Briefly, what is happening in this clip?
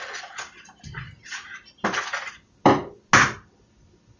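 Cookware and utensils clattering while pancakes are made at the stove.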